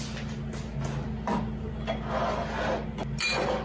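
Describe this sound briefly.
Plastic containers and jars being handled and set down on a shelf, giving scattered light clicks and knocks.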